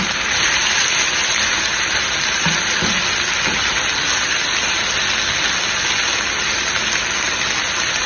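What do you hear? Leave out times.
Chicken leg quarters and pickles frying in oil in a nonstick pan.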